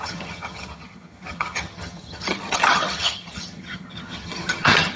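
Paper wrapping rustling and crinkling as a small boxed pin is unwrapped by hand, with two sharper, louder crackles about three and five seconds in.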